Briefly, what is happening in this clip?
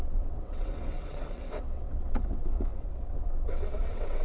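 A car driving slowly, heard from inside the cabin.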